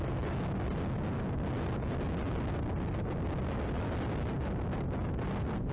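Motorcycle on the move: steady wind rushing and buffeting over the microphone, with the bike's engine running underneath.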